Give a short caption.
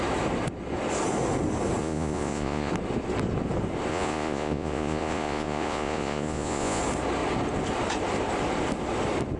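Boat's hydraulic winch and engine running steadily, a loud rumble with a low hum, as the piston core is hauled back aboard.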